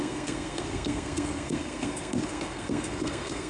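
Dry clods of earth being crumbled by hand on a concrete floor: small irregular crunches and taps, a few a second, the loudest near the end, over a low steady hum.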